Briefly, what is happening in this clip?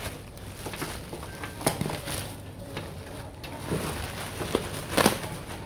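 Plastic bubble wrap rustling and crinkling as it is cut and pulled apart by hand, with scattered sharp crackles and clicks.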